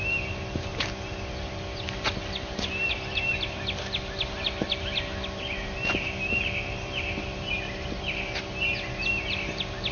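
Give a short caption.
Wild birds singing, with rapid repeated trills and short chirping phrases coming and going, over a faint steady hum.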